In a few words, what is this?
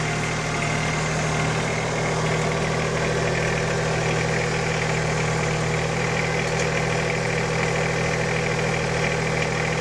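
tractor engine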